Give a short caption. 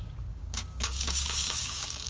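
WD-40 squirted from a trigger sprayer onto a torch-heated steel bearing race and hub, sizzling and crackling with many irregular pops as the oil flashes to smoke on the hot metal. Hissing swells and fades between squirts. The oil is cooling the seized race so that it contracts.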